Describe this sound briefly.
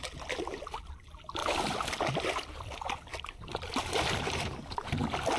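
Hooked bluefish thrashing at the water's surface beside a small boat, throwing up splashes in several separate bursts.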